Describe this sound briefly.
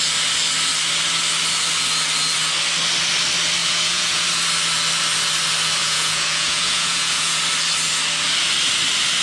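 Angle grinder running steadily with a high whine, grinding paint off a steel truck body's edge down to bare metal to prepare it for welding.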